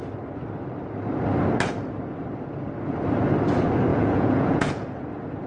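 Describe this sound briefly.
TAM tank running with a steady mechanical rumble that swells and eases several times.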